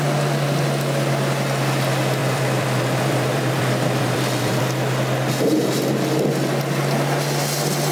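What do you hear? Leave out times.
Heavy rain pouring in strong wind, a dense steady roar, over a steady low hum.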